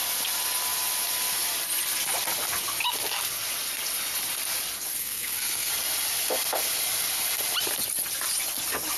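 Two ferrets wrestling, one mounting the other and biting at its neck, their bodies scuffling over a fleece mat and blanket. A few brief sharp sounds come about two and a half, six and a half and seven and a half seconds in.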